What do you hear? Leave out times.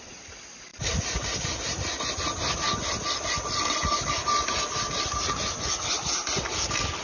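A blackened cooking pot being scraped with a small metal hand tool.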